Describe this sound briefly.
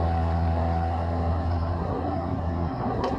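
Caterpillar 305.5E2 mini excavator's diesel engine and hydraulics running steadily under load, a constant drone with a steady pitched tone over it, while the bucket works a tree stump out of the ground. Scattered sharp knocks and snaps of wood and roots.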